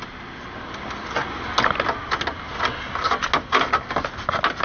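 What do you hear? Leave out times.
Hands working behind plastic body panels and a fender liner, feeding a light wire down from the top.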